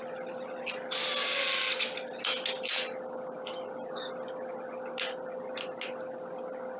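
A cordless drill runs for about a second, about one and a half seconds in, driving the screw that mounts a wireless garage door keypad. Then comes a string of sharp clicks from handling the plastic keypad, loudest about two and a half seconds in, over a faint steady hum. The sound cuts off shortly before the end.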